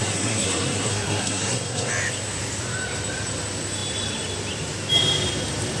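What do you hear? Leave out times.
Outdoor ambience.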